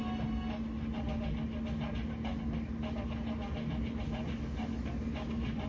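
Car driving along a road, heard from inside the cabin: a steady engine and tyre rumble with a constant low hum.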